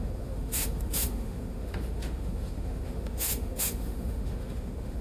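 Aerosol can of fluorescent penetrant sprayed in four short hissing bursts, in two pairs, over a steady low hum.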